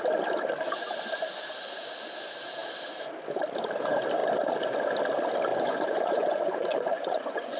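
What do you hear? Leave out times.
Scuba diver breathing underwater through a regulator: each inhale is a hiss from the demand valve, and each exhale is a rush of bubbles.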